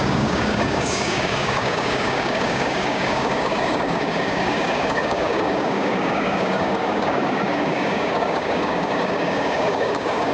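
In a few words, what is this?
train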